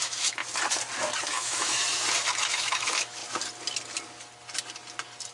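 Close rustling and scraping of clothing and gloved hands as a person moves and handles things, a dense scratchy patch for about three seconds followed by a few scattered clicks.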